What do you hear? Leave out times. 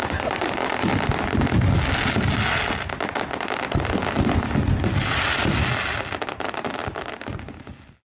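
Aerial fireworks display: a dense barrage of crackling and bursts, many sharp cracks close together over low booms.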